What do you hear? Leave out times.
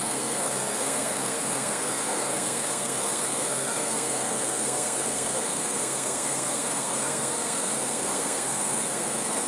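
Five-roller solventless silicone coating machine running: a steady mechanical whir with a strong high hiss, unchanging throughout.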